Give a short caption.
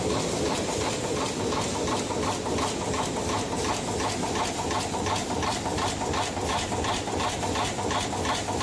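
Cold heading screw-making machine running, its punches striking wire blanks in a fast, even clattering rhythm over a steady mechanical din.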